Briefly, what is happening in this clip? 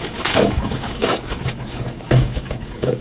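Cardboard shipping box being opened by hand: rustling and scraping of the flaps, with a few sharp clicks.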